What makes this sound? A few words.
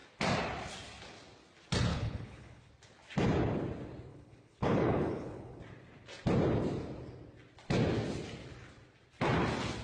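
sledgehammer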